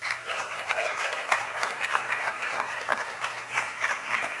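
Audience applauding, a dense run of handclaps, with a low steady hum underneath.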